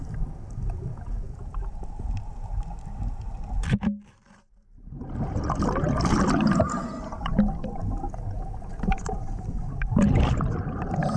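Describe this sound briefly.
Scuba diver breathing through a regulator underwater: hissing inhalations and rumbling, gurgling bursts of exhaled bubbles, repeating in slow cycles.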